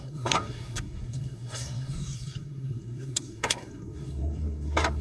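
Steady whine of a bass boat's electric trolling motor, with about six sharp clicks from the baitcasting reel being handled.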